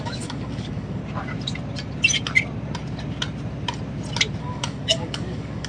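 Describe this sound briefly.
Steady low drone of a fishing boat's engine, with scattered clicks, rustles and knocks from a net and fabric being handled into a wooden deck hatch.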